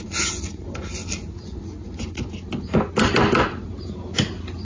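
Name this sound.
spatula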